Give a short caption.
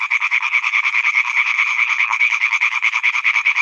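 Breeding chorus of male European tree frogs (Hyla arborea) calling from a pond.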